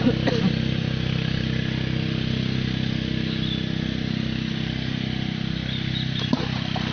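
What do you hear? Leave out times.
Steady low engine drone, like a distant motor running without change, over outdoor background noise.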